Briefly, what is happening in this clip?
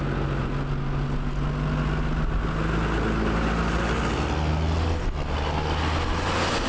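Farm tractors driving past one after another, their diesel engines running steadily.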